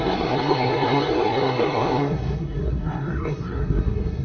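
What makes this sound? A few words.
train horn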